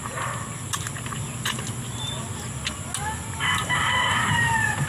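A rooster crowing once, a drawn-out call in the second half that sags slightly in pitch at the end. A few sharp clicks come before it.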